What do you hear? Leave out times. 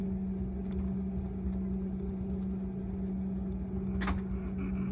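Cabin noise of a Bombardier CRJ-200 taxiing: the steady drone of its rear-mounted General Electric CF34 turbofans at taxi power over a low rumble.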